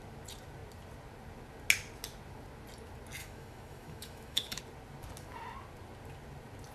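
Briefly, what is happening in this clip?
Snow crab leg shells cracking and snapping as they are broken apart.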